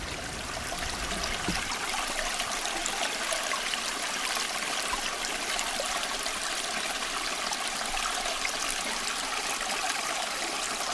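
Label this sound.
running water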